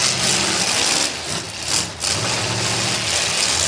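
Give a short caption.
Several demolition derby cars' engines running and revving together in a dense, steady mix of engine noise.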